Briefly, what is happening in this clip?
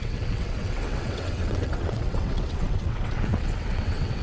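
Mountain bike descending a dirt trail.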